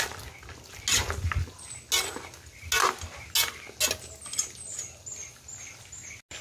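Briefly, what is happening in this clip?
Metal spatula scraping and clinking against a steel wok while a thick stew with freshly added potatoes is stirred.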